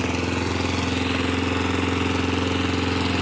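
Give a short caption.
Small gasoline engine of a walk-behind lawn mower running steadily at constant speed.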